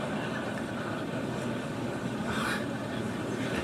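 A large audience of delegates laughing and murmuring all at once, a steady wash of crowd laughter filling a big assembly hall.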